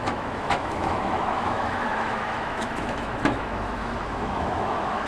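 Steady rushing background noise that swells slightly and fades again, with a few light clicks as the small 8 mm bonnet-scoop bolts are worked loose by hand.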